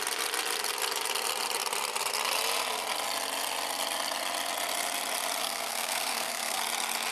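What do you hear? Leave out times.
Engine of a late-1970s Ford F-series pulling truck with stacked exhaust pipes, running loud.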